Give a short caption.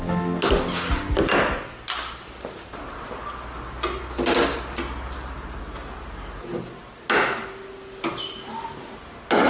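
Scattered sharp knocks and clicks of hand work on a car's steel body.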